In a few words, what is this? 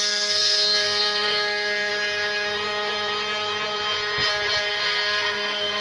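toy motor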